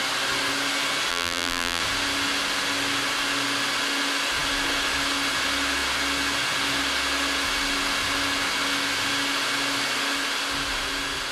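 Suction rug-washing machine running steadily, a loud, even rushing with a steady hum under it, drawing wash water down through a flooded wool rug; it eases off near the end.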